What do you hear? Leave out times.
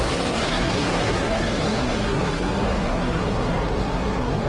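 Small waterfall pouring over a stone ledge, a loud, steady rush of falling water.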